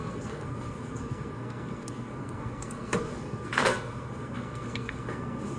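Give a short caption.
Plastic ladle serving pea and meat stew from a steel pot into a terracotta bowl: four sharp knocks of the ladle against the pot and bowl.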